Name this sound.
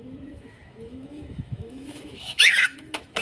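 person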